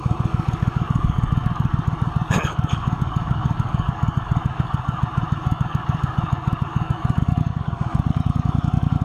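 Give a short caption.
Mud Buddy Sport V 44 hp surface-drive mud motor idling with an even chugging pulse.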